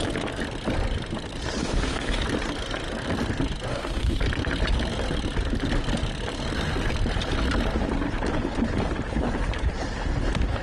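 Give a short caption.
Mountain bike riding over rough singletrack: tyres rolling over dirt, roots and rocks, with the chain and frame rattling and irregular sharp knocks as the bike hits bumps.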